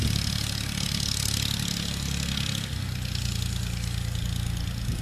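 Fiat farm tractor's diesel engine running steadily, heard from a distance as a low, even drone, its note shifting slightly about two and a half seconds in.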